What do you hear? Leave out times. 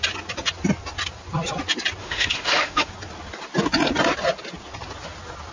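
Carpentry on a timber frame.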